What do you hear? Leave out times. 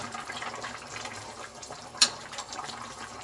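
Mango pieces simmering in water in a frying pan with a steady low hiss, as lumps of jaggery are tipped in and stirred with a steel ladle. Four sharp knocks against the pan.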